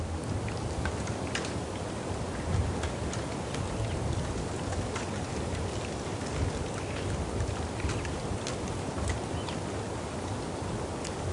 Soundscapes > Nature
ambience 2 day mountain winter snow
field recording on mountain daytime, recorded with zoom h6
field-recording, winter, ambience, mountain, snow, soundscape